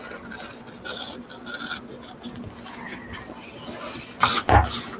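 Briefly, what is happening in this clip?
X-Acto craft knife cutting through a paper journal page, short faint scratching strokes.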